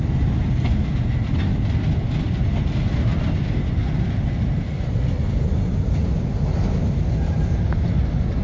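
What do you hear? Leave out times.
Freight train's bogie container flat wagons rolling past on a curve, their steel wheels giving a steady loud rumble on the rails.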